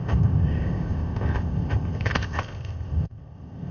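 Brief water splashing and sloshing at a hole in the ice as a released herring goes back into the water, over a steady low hum. The sound cuts off suddenly a little over three seconds in.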